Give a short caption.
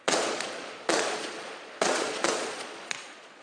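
Liuyang Starlight 4120A 120-shot 0.8-inch fireworks cake firing in quick succession.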